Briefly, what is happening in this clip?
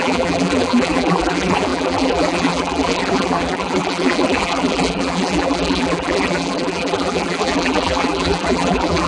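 Steady trickling, bubbling water, even throughout, with a fine crackly texture.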